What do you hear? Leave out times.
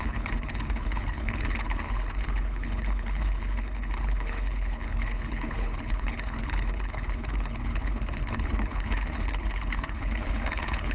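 Bensen B7M gyrocopter's small engine running steadily while the aircraft stands still on the ground, with no change in speed.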